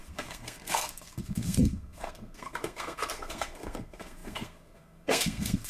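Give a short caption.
Crinkling and rustling of a 2019-20 Prizm Mosaic trading-card hanger box and its plastic-wrapped pack being handled and opened by hand. A few dull knocks come in among the crackle.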